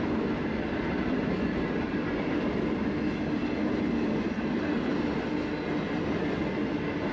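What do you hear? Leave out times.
Freight train of steel hopper wagons rolling past, a steady, continuous noise of wheels on the rails.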